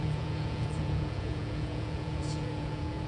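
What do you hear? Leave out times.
Seibu 4000 series electric train running, heard from inside the passenger car: steady running noise with a strong low hum and a fainter steady higher tone, and scattered faint clicks.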